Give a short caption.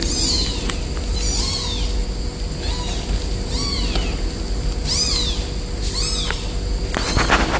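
Newborn bicolor kitten mewing.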